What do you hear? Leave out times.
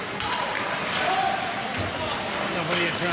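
Ice hockey game sounds in an echoing rink.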